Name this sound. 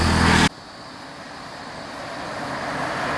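vehicle engine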